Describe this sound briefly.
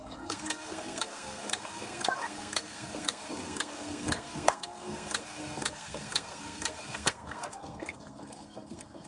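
Tire being mounted and inflated on a tire changer.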